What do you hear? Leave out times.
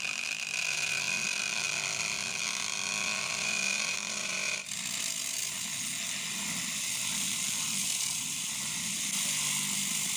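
A homemade cutter, a water-pump electric motor driving a drill chuck with a small cutting disc, runs loudly with a harsh high grinding hiss as a piece is held against the spinning disc.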